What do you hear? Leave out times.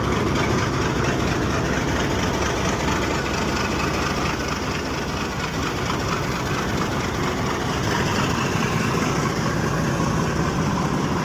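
Pakistan Railways HBU-20 diesel locomotive running as it pulls a container freight train slowly past at close range, with a steady low engine note.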